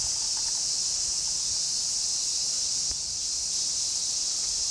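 Chorus of cicadas buzzing in a steady, unbroken high-pitched drone, with a low rumble underneath.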